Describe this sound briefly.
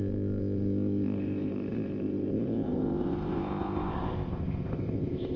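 Royal Enfield Interceptor 650's parallel-twin engine through an AEW 2-into-1 aftermarket exhaust, pulling hard through the gears under a deep rumble. The pitch climbs, drops at each upshift and climbs again, several times over.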